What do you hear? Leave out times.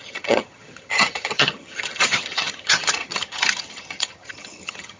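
Clear plastic bag packaging of a paddle ball toy crinkling and rustling as hands tear it open and pull the paddle out.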